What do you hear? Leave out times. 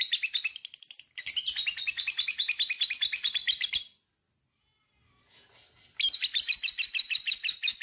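Lovebird 'ngekek'.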